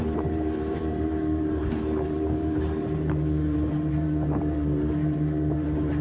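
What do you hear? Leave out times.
Motorboat engine running steadily at speed, a constant low hum with a steady drone over it.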